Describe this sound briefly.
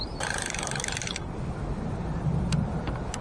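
A small bird chirps briefly.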